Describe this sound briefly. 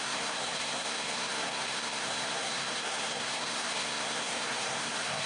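Two-stage plastic recycling extruder line running in production: a steady machine hiss and hum with a thin, steady high whine.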